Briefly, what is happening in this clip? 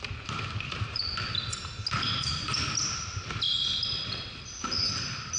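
Basketball shoes squeaking on a hardwood court in short high-pitched chirps, with a basketball bouncing and thudding on the floor as players run up the court.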